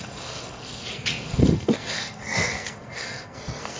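Pug puppy sniffing, a few short sniffs and snorts around the middle, with a low thump among them.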